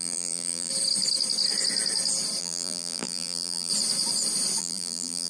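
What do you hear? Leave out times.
A steady, high-pitched, pulsing insect chorus.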